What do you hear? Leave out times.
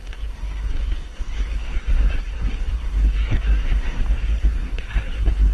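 Wind buffeting a helmet-mounted camera microphone during a mountain-bike ride, over the hiss and crunch of tyres rolling on a dirt and gravel trail, with scattered small knocks and rattles.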